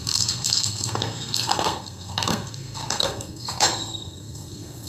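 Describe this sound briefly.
A dog crunching and chewing dry kibble from a bowl, with irregular sharp crunches, a few of them much louder than the rest.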